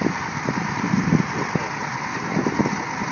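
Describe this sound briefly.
Excavator diesel engine running steadily with a thin whine.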